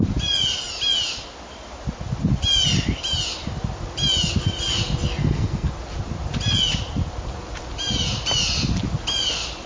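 A bird calling over and over: short, harsh, falling calls, mostly in twos, spread through the whole stretch over a low rumble.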